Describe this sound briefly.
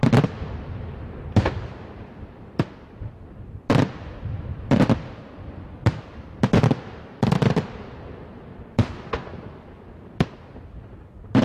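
Daytime fireworks.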